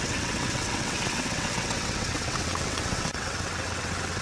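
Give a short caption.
Vehicle engine idling steadily, with a low hum.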